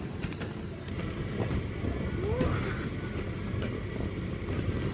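Steady low rumble of a jumping castle's electric air blower running, with a brief child's voice about halfway through.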